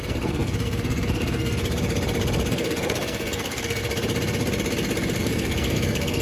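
A small engine running steadily at an even speed, dipping slightly in loudness for about a second partway through.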